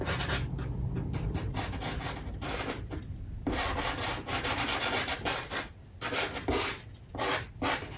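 Soft pastel stick rubbed across Pastelmat pastel paper in short scratchy strokes as colour is laid into the sky. The rubbing is faint and nearly continuous at first, then comes in separate quick strokes with short pauses in the second half.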